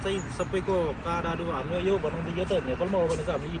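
A man talking, over a low steady background rumble.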